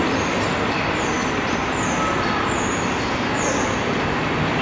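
Steady hum and hiss of an R142A subway train standing at an elevated station, mixed with street traffic noise, with faint high falling chirps now and then.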